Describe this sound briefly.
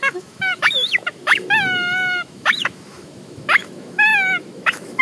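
Dog whining with its nose at a hole in the leaf litter.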